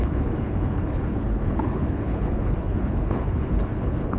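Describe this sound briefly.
Tennis rallies on a hard court.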